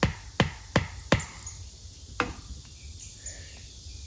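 Ratchet strap on a ladder tree stand being cranked tight around the trunk: quick, even clicks about 0.4 s apart, four of them, then one last click after a short pause.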